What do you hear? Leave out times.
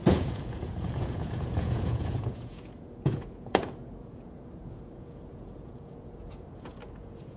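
Large hard-plastic transport case being pulled across a concrete floor.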